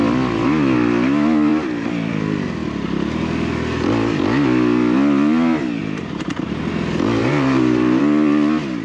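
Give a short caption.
2023 Kawasaki KX250's single-cylinder four-stroke engine revving up and down as the dirt bike is ridden along a track, heard from on board. Its pitch climbs and drops again and again with the throttle.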